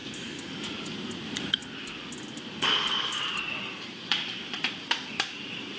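Steady rushing background noise picked up by a police body camera's microphone as the officer moves through an apartment. It gets suddenly louder about halfway, and several sharp clicks or knocks follow near the end.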